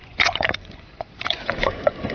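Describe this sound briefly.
Underwater noise picked up through a GoPro's waterproof housing: scuba divers' regulator exhaust bubbles gurgling in an uneven low rush.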